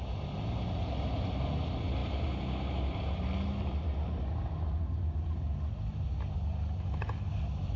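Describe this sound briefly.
Off-road vehicle engines running and revving as they push through deep mud.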